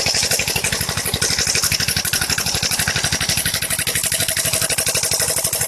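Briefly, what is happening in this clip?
Steady engine of a bitumen spraying unit driving the pump that feeds a hand-held spray gun, running at a constant speed, with a hiss over it as the hot bitumen is sprayed onto crushed stone.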